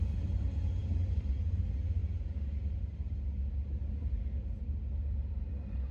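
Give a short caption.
Northbound Norfolk Southern intermodal freight train rolling through a grade crossing.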